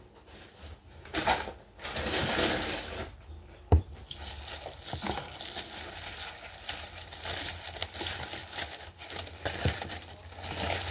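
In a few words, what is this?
foil wrapper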